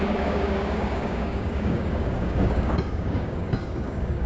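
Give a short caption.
MBTA commuter rail coaches rolling past close by.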